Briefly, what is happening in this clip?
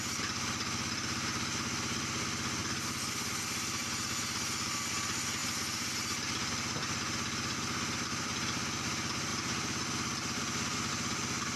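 Sawmill band saw running steadily while albasia timber is fed through it, a constant machine drone. A higher hissing layer from the cut comes and goes several times.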